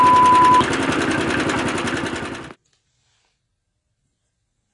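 A fast, rhythmic buzzing rattle, with a steady high censor beep about a second long at the start. The rattle cuts off abruptly a little under three seconds in, leaving dead silence.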